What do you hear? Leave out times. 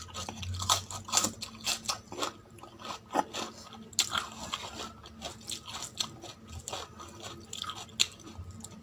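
Close-miked chewing and biting of a piece of curried chicken and rice eaten by hand, with many small sharp, irregular crunches and clicks.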